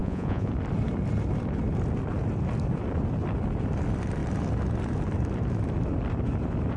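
Steady wind buffeting on the microphone of a motorcycle-mounted camera at road speed, with the motorcycle's engine running underneath.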